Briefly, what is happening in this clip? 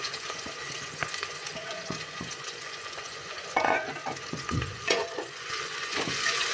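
Sliced onions sizzling as they fry in hot refined oil in an aluminium pressure cooker, with scattered pops and crackles.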